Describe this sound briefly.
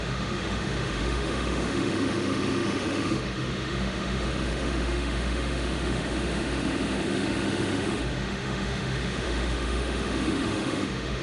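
Metal lathe running steadily while a carbide tool turns a mower deck-spindle shaft.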